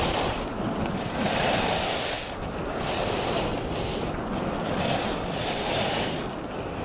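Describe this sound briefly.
Wind rushing over an action camera's microphone during a downhill ski run, mixed with skis hissing and scraping over snow.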